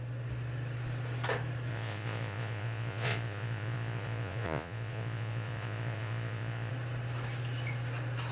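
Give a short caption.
Metal clatter of a frying pan being handled and set on a gas stove grate.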